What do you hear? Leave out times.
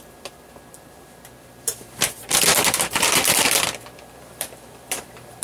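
Plastic food bag crinkling as it is handled.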